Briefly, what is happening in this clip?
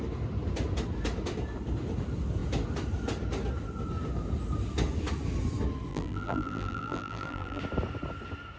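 R179 subway train running on elevated track into the station.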